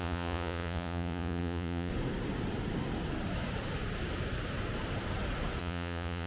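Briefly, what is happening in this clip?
Steady, even rush of white water from a waterfall pouring through a rock gorge.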